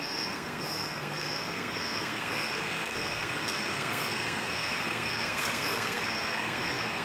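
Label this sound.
cricket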